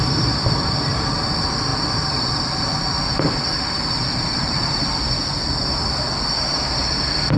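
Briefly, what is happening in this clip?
Fireworks at night.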